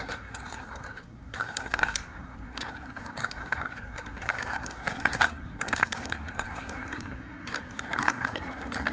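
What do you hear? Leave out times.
Child's small bicycle with training wheels rolling along a concrete sidewalk, rattling steadily with many sharp clicks and clacks.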